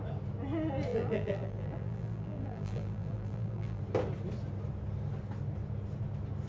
St. Gallen (CH), restaurant kitchen
inside recording, kitchen of restaurant "Zum Goldenen Schäfli" (recommended!).
recorded june 27th, 2008, around 10 p. m.
project: "hasenbrot - a private sound diary"
St. Gallen, Switzerland